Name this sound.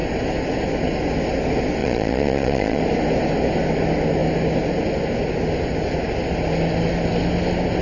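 diesel locomotive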